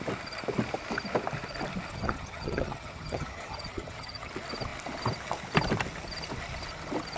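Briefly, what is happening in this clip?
Small waves lapping and ticking against a bass boat's hull.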